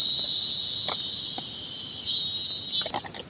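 Steady high-pitched insect chorus with a fine pulsing texture and a few faint clicks, cutting off abruptly a little over two and a half seconds in.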